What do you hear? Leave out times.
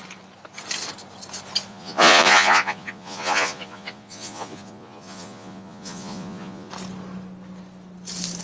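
Scattered rustles and crunches of footsteps and brushing through dry straw mulch and greenhouse debris.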